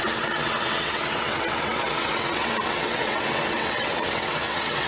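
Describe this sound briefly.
Karcher high-pressure washer running, its water jet blasting dirt off the base of a concrete-block wall as a steady hiss and motor hum.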